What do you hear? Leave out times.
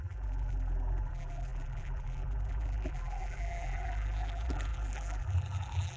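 Tractor engine running steadily, heard as a low drone.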